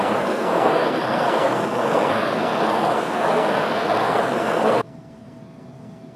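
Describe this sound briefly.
Handheld gas torch burning with a steady rush as it heats a line along a PVC pipe to soften it.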